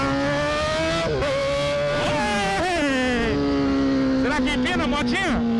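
Motorcycle engine running as the bike cruises, its pitch easing off and picking up again a couple of times with the throttle, under steady wind noise on the helmet microphone.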